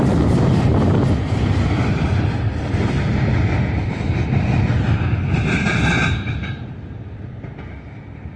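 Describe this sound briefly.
Herzog freight train's hopper cars rolling past on the rails with a loud clickety-clack of wheels.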